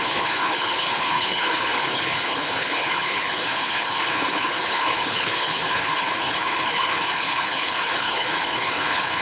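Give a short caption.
Jet engines of an Etihad Airbus A321-231, its IAE V2500 turbofans running at taxi power as it rolls along the taxiway: a steady rush with a high whine held throughout.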